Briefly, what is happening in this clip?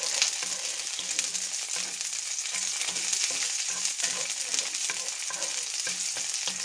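Garlic, onion and green onion sizzling and crackling in hot oil in a cast-iron skillet, stirred with a wooden spatula.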